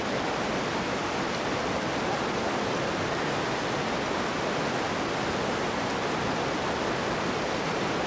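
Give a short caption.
Gray Wolf River water running, a steady even rush of sound.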